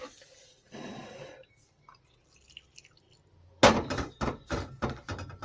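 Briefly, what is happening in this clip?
Milk poured into a stainless-steel bowl.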